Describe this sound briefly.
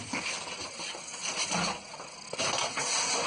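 Packaging being handled while a box is unpacked: irregular rustling, scraping and knocks of cardboard, paper and styrofoam foam blocks.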